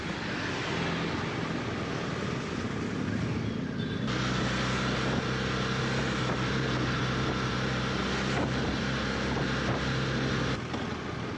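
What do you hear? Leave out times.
Touring motorcycle's engine running under wind and road noise during a ride through town traffic; the engine note holds steady.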